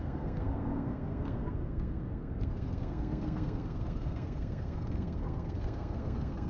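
City street ambience: a steady low rumble of traffic-like noise with a few faint ticks and clicks scattered through it.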